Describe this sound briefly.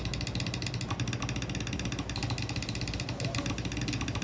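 SteelSeries Rival 650 wireless gaming mouse clicking in rapid runs as its buttons are pressed over and over.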